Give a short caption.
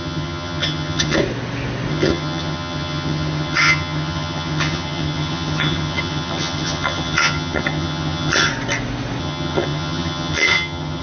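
Steel hammer tapping on a connecting-rod cap of a Chevrolet 305 small-block V8 to knock the stuck cap loose.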